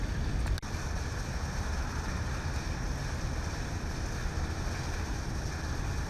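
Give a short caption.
Heavy rain pouring steadily, with a low rumble underneath.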